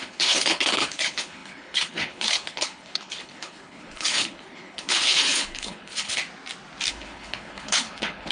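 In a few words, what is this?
duct tape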